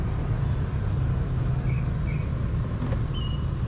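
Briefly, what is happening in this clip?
Steady engine and road-traffic noise from riding a classic two-stroke Vespa Super scooter.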